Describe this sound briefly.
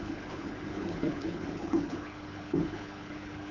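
Wooden spatula stirring half-formed glue-and-activator slime in an enamel bowl: faint wet squelches and light taps.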